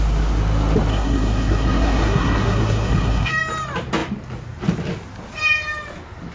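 Kitten meowing twice in high-pitched calls, the first falling in pitch, about three and a half and five and a half seconds in, with a few sharp clicks and knocks around them. Before the first meow a steady low rumble runs and then cuts off abruptly.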